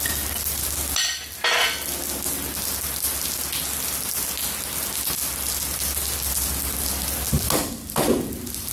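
A steady crackling hiss of background noise, with a few sharp clicks and knocks of metal parts being handled at the engine mount, most of them near the end.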